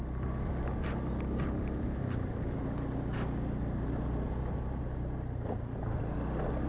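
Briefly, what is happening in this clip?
An engine running steadily at an even speed, with scattered light knocks and rattles over it.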